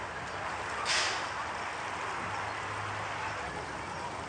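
Bison giving one short, breathy snort about a second in, over a steady outdoor background.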